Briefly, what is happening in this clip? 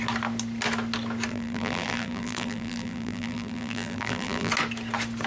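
Irregular clicks, taps and knocks of hands handling and prying at a laptop's case parts during disassembly, several in quick clusters, over a steady low hum.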